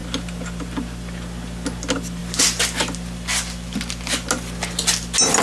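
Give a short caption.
Mini lathe spinning an end mill bit in its chuck, milling brass hex stock clamped in the tool post. The first part holds scattered small clicks and taps from setting up the tool holder.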